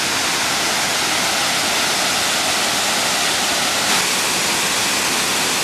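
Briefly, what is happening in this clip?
Steady rushing roar of Dudhsagar Falls, a very high waterfall, its water crashing down.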